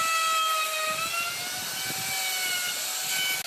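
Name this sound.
router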